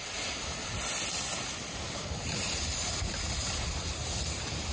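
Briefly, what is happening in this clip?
Dry grass rustling and swishing as an elephant walks through it.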